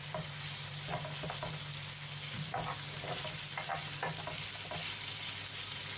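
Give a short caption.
Minced beef and onions sizzling in hot oil in a nonstick frying pan, stirred with a spatula.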